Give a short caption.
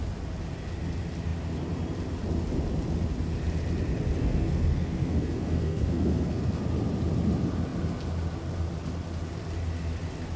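Heavy rain with rolling thunder.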